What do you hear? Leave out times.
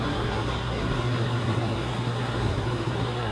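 John Deere 9770 STS combine's diesel engine running at a steady idle just after starting.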